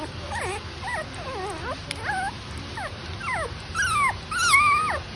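A very young puppy whimpering and squealing while being syringe-fed milk: a rapid string of short, high, wavering squeaks that grow louder and longer near the end.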